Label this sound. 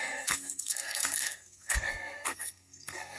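breathing and footsteps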